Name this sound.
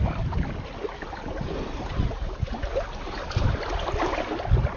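wind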